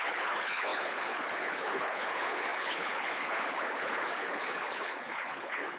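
Audience applauding, steady and then dying down near the end to a few scattered claps.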